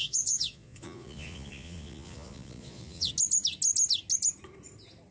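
Cinereous tit (gelatik batu) singing: two quick phrases of high, downward-sweeping whistled notes, the first right at the start and the second about three seconds in.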